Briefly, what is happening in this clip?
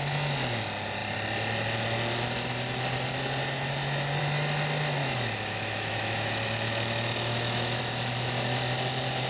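Homemade cardboard three-blade fan spinning with a strip of paper flapping against its blades, making a buzz that sounds like a three-cylinder kei car engine.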